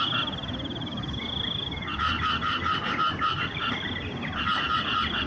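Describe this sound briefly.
Frogs calling.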